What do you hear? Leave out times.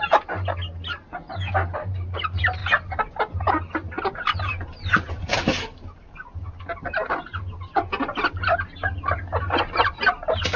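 A mixed flock of hens clucking continuously while feeding.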